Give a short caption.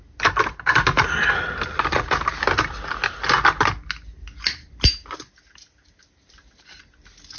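Hands handling small hard items on a tabletop.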